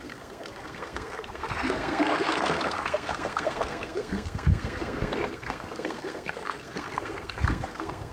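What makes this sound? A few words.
sea waves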